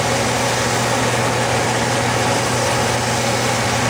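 Steady, even hiss with a constant low hum underneath, unchanging throughout.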